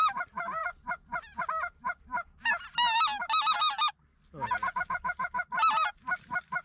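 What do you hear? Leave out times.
Goose calling.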